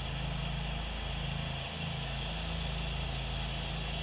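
Pressure washer engine running steadily, with the hiss of the spray wand as it downstreams house-wash solution onto the siding through a fan tip.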